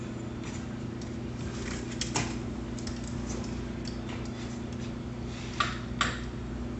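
Scattered light clicks and taps of hands handling bicycle parts during assembly, sharpest twice around five and a half seconds in, over a steady low background hum.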